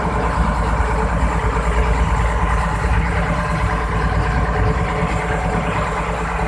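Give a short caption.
A fishing boat's engine runs steadily with a low, even hum, heard from on board over sea noise.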